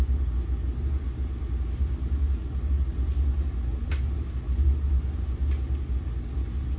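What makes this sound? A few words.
train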